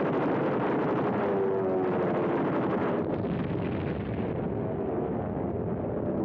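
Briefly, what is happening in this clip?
Loud, continuous drone of WWII piston-engine warplanes, its pitch sliding up and down as aircraft pass and manoeuvre. The sound is dull and cut off in the highs, as on an old film soundtrack.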